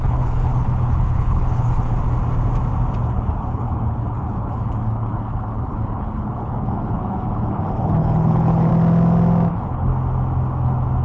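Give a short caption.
2006 Mustang GT's 4.6-litre V8 exhaust, through a catless Pypes off-road X-pipe and Magnaflow axle-back mufflers, heard inside the cabin.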